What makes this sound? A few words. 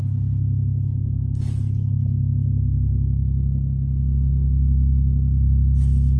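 barge engine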